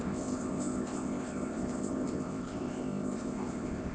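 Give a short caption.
Metal cookware being handled: steel pots and a steel bowl and ladle clanking and scraping against each other, with several sharp metallic knocks. Under them a steady rushing noise.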